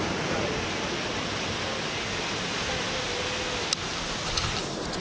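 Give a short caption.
Steady rushing of a waterfall pouring into a pool.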